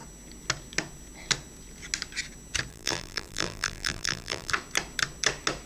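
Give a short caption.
Clear plastic spoon stirring a glue-and-borax mixture in a plastic cup as it thickens from slime toward putty.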